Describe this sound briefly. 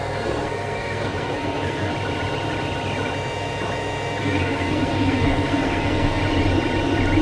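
Creality CR-10 3D printer running a print: its stepper motors whine in shifting pitches as the head and bed move, over a steady hum with a fixed tone beneath.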